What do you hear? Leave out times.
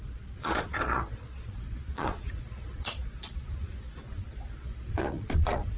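18 gauge stainless steel wire being wrapped by hand around a thin wooden dowel: faint, irregular ticks and scrapes of wire against wood.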